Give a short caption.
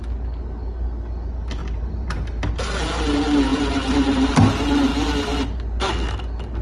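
DeWalt cordless drill/driver driving a screw into a speaker's metal grille cage.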